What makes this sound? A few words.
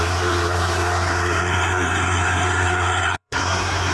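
bulldozer engine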